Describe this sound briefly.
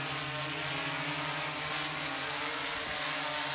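DJI Matrice 210 RTK quadcopter's propellers humming as it comes in and lands on return-to-home, growing louder as it nears.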